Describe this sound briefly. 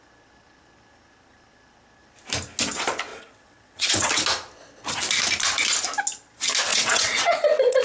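A Siberian husky pawing and scrabbling at a fabric dog bed and the wooden floor while chasing a laser dot, in a string of short scratchy bursts with quiet gaps.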